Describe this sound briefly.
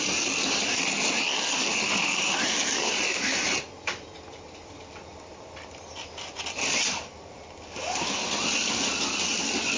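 Electric slot cars running on a plastic slot-car track: a steady motor whir with a high whine that rises and falls with speed.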